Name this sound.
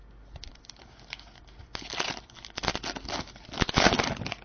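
card pack wrapper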